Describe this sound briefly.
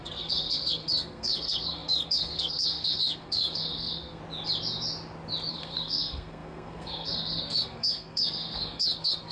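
Caged white-eye (mata puteh) singing a long, fast run of high twittering notes.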